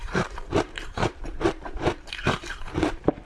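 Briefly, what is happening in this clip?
Frozen shaved ice being chewed and crunched close to the microphone: a rapid, continuous run of crisp crunches.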